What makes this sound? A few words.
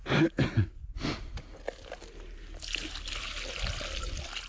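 pouring water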